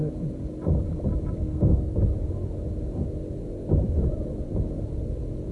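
Steady low rumble on a bass boat's deck, with four dull thumps spread unevenly through it.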